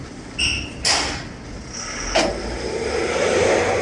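Thin sheet metal being handled and laid onto an electromagnetic sheet-metal brake. It gives a short ringing ping, a sharp clatter just after a second, then a click. After the click a steady hum rises, as from the brake's electromagnet being switched on to clamp.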